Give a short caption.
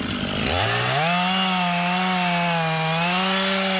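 Stihl chainsaw cutting through a pine trunk: the engine revs up to full throttle in two long bursts.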